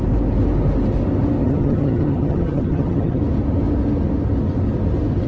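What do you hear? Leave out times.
Airliner cabin noise during landing: a steady rumble.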